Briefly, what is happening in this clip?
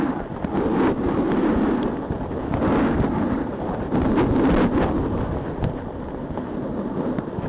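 Wind buffeting a helmet-mounted camera's microphone during a fast run down a snow slope, mixed with the scrape of the board over the snow.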